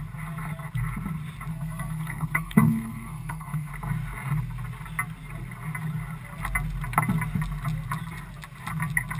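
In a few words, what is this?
air horn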